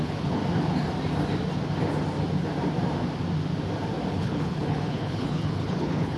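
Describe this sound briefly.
Fleet F metro train heard from inside the car while running at speed: a steady rumble of wheels on rail with an even low hum.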